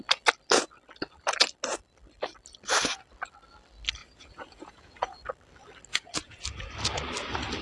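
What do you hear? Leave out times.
A person eating fried egg and noodles.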